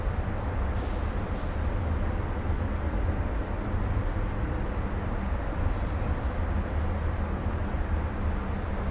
Former powerstation at Santral Istanbul
walking through the great halls of the former power station at Santral Istanbul.